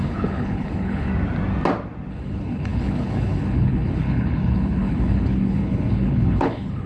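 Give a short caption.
A cheap folding knife thrown into an old wooden plank.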